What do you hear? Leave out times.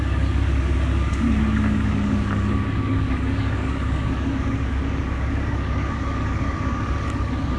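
Parked Ford Econoline carpet-cleaning van's engine and machinery running steadily, a low, even rumble with a constant hum over it.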